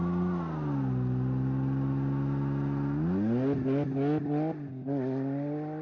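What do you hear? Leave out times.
BMW M50B28 stroker straight-six engine revving up and down.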